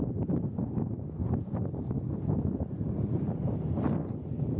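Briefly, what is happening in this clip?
Wind buffeting the microphone, a steady rough rumble with crackle.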